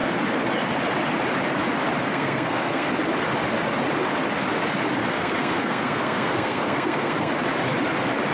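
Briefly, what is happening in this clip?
Stream water running steadily, an even rushing with no let-up.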